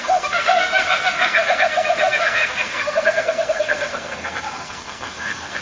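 Birds calling: two runs of quick, low, repeated notes, about five a second, with higher chirping over them. The calls fade away over the last two seconds.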